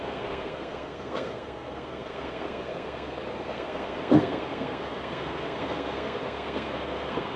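A 50-ton heavy rotator tow truck runs steadily while it slowly lifts the rear of an overturned, empty box truck. A short creak comes about four seconds in.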